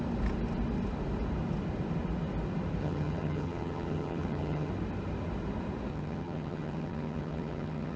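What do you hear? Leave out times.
Steady rumble of a car's engine and tyres heard from inside the cabin while driving on snow-covered roads.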